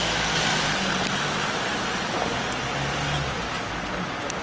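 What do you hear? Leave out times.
A Ford Transit van's engine running and moving off.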